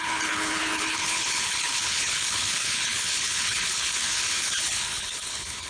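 N-gauge model Shinkansen (TOMIX E3 series Komachi) running past on its track: a small electric motor's buzz and the hiss of wheels on rail, growing louder as it approaches and fading as it moves away, with a single click about four and a half seconds in.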